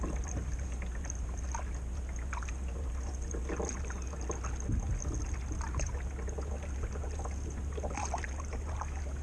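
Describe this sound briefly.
Canoe paddle strokes in calm river water.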